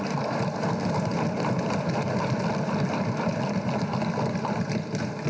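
Many legislators thumping their wooden desks in approval: a loud, sustained run of quick overlapping knocks that fades out near the end.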